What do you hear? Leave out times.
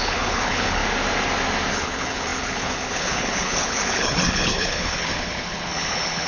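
Small gas-turbine engine of a large radio-controlled EC135 model helicopter, giving a steady high whine.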